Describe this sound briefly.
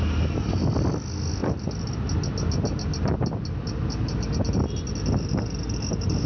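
Auto-rickshaw engines running in slow city traffic, heard from a moving auto-rickshaw.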